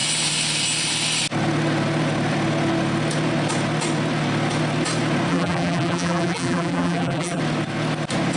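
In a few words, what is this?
angle grinder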